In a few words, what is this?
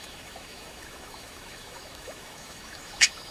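wooden pieces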